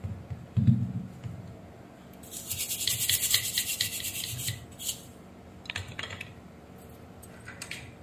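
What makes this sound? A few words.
soldering iron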